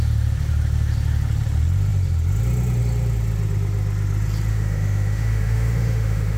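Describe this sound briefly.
Porsche 911 flat-six engine idling steadily, with a few brief, slight rises in revs.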